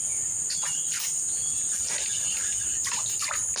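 Steady high-pitched drone of insects in swamp forest, with a few short sharp clicks and chirps scattered through it.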